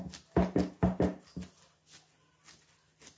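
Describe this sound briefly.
Gloved fingertips pressing dimples into soft yeast dough in a ceramic baking dish.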